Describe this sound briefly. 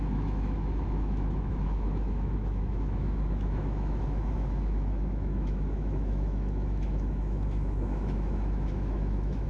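A fishing boat's engine running steadily with a constant low drone.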